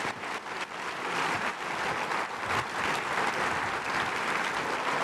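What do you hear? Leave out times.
Audience applauding in a theatre.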